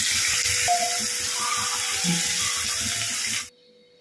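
Sliced onions frying in hot oil in a non-stick pan: a steady sizzle that stops abruptly near the end.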